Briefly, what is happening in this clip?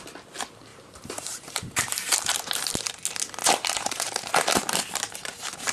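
Foil Pokémon booster pack wrapper crinkling as it is handled and torn open by hand.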